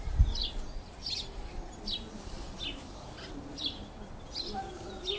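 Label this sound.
bird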